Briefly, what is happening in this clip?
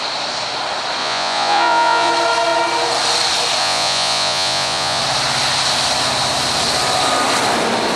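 SŽ class 664 diesel locomotive hauling a train of covered goods wagons, running under load and growing louder as it approaches.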